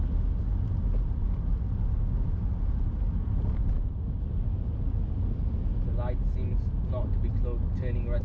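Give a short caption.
Steady in-cabin car noise while driving on a wet road: a low engine and road rumble with tyre hiss from the wet tarmac.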